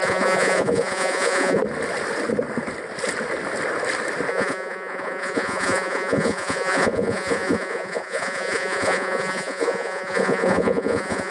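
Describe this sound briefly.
Water splashing and sloshing around a kayak out on the water, with wind buffeting the microphone. The sound swells and eases irregularly throughout.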